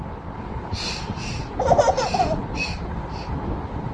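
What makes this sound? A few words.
baby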